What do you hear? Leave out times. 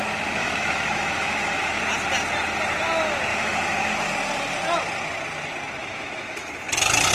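Powertrac diesel tractor engines running under load while one tractor tows another out of deep mud on a rope, with people's voices over the engines.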